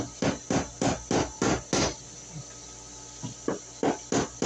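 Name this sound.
hammer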